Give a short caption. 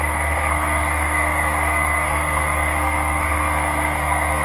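Light aircraft's engine and propeller running at a steady, unchanging drone in flight, heard from inside the cabin.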